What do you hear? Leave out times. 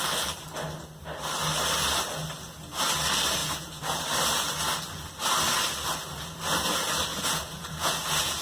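Bags of dry leaves crunching and crackling under shoe soles, trodden again and again as Foley footsteps on dry leaves, with the plastic bags rustling along.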